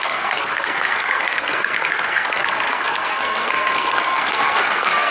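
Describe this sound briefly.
Theater audience applauding steadily: a dense, even patter of many hands clapping.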